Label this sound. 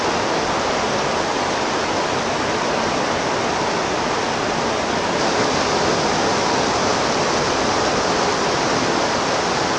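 rain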